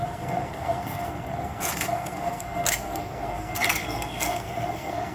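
Dog crunching crisp gupchup (pani puri shells), a few sharp crunches about a second apart in the second half, over a steady pulsing mechanical hum.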